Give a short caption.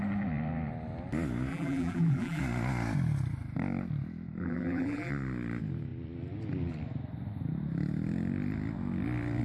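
Enduro motorcycle engines revving hard, their pitch rising and falling again and again as the riders accelerate and shift.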